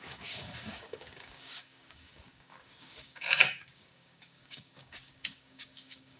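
A quiet room with faint rustling and scattered small clicks, and one louder, brief rustle about three seconds in.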